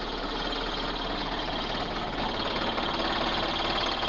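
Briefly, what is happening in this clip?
Hyundai excavator's Cummins four-cylinder diesel engine running steadily at idle, just after a full overhaul.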